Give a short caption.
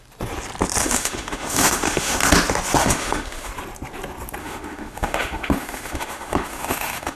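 Corrugated cardboard shipping box being pried and torn open by hand.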